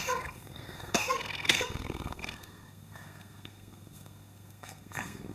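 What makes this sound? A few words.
baby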